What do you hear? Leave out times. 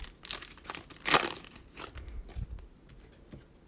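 Plastic and foil wrappers of 2020 Mosaic football card cello packs crinkling and tearing as they are ripped open and handled by hand: irregular crackling throughout, with several louder bursts of tearing.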